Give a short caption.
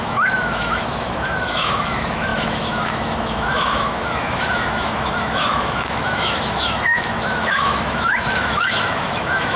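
Birds calling repeatedly.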